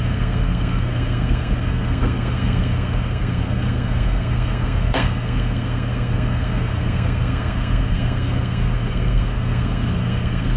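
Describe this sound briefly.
Steady low hum of shop background noise, with a few sharp clicks of small metal parts being handled: one.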